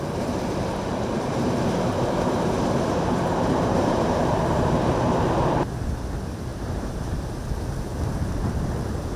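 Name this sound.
siren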